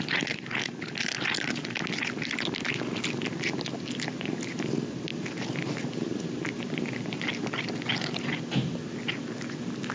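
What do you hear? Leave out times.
A tuxedo cat crunching and chewing a tortilla chip right at the microphone.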